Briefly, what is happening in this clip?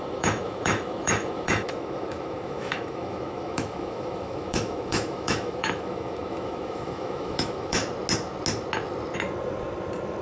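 Hand hammer striking red-hot steel on a Nimba anvil, peening over a hot rivet to join the two halves of a pair of forged tongs. A clank of steel set down on the anvil opens.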